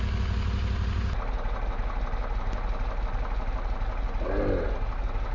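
Prodrive mud motor on a flat-bottom boat running steadily at low speed, with a steady low drone. The engine sound drops away abruptly just before the end.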